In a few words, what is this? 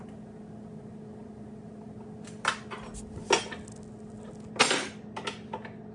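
hand tools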